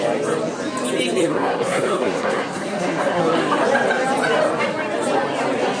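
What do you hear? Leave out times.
Many people talking at once: overlapping conversations with no single voice standing out.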